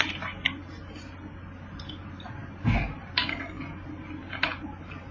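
A person drinking water close to the microphone: faint sips, swallows and small mouth clicks, with a dull thump about two and a half seconds in.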